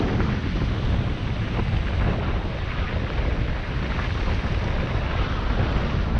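Wind rushing and buffeting over a mountain biker's camera microphone during a downhill run, a steady low rumble with a few faint knocks from the bike on the trail.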